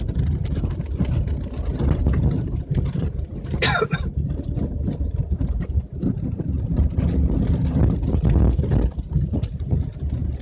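Car cabin noise while driving slowly on a wet, muddy dirt track: engine and tyre rumble that rises and falls, with mud and water splashing under the car. A brief high swish about three and a half seconds in, and a louder surge of rumble around nine seconds.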